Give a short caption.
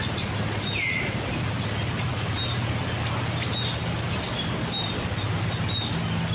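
Outdoor forest ambience that cuts in abruptly after a near-silent start: a steady hiss with many quick high chirps and a handful of short, high calls that slide downward in pitch.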